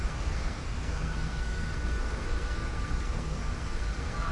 water fall, Shoseien, Kyoto - dark green lights, subtle maple leaves ornaments above
gardens sonority
birds, crow, traffic noise